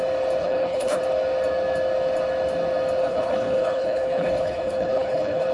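Inside the driver's cab of a Tatra T6A5 tram creeping slowly along: a steady, even whine from the tram's equipment, with faint sharp ticks about twice a second.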